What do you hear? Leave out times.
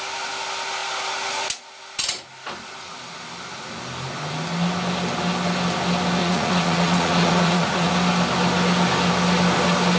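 Colchester lathe running during a thread-cutting pass, giving a steady mechanical hum with a low whine from the geared drive.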